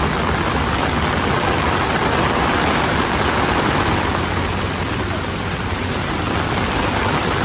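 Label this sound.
rain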